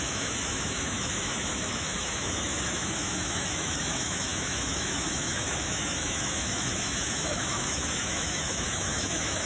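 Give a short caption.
A steady, even rushing noise.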